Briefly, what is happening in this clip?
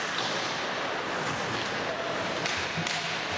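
Ice hockey play: sharp clacks and knocks of sticks, puck and boards, about eight over the span, over a steady noisy din in the rink.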